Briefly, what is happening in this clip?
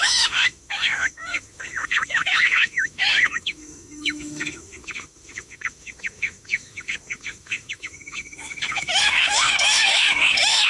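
Rock bush quail calling.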